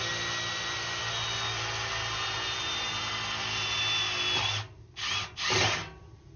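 Cordless drill boring a small test hole through the galvanized steel flue pipe above a gas boiler, for a combustion analyzer probe. It runs steadily for about five seconds, then gives two short bursts and stops.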